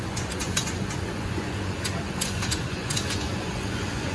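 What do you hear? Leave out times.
A hand-lever potato fry cutter clacking as potatoes are pressed through its metal blade grid. The sharp metallic clicks come irregularly, some in quick runs, over a steady low hum.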